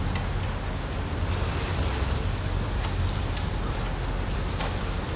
Windy day in Beaulieu Gardens - midday bells
Windy day at the Beaulieu Estate in the New Forest, UK. You can hear leaves on the ground moving around, wind in the trees and plants and the clock tower ringing 12 bells for midday.
Rode SVMX into Tascam DR-22WL
gale, gusts, wind, beaulieu, lunchtime, midday, forest, bells, new, trees, clock, weather, windy, uk